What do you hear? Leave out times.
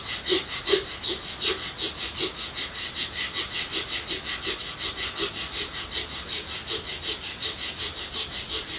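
Breath of fire.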